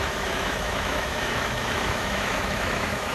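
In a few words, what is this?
truck engine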